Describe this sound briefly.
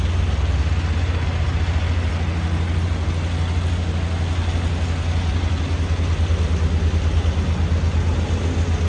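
Steady low rumble and noise of a large open construction site, with heavy machinery present.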